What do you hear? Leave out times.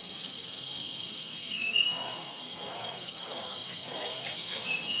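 Insects chirping in a steady, high-pitched chorus.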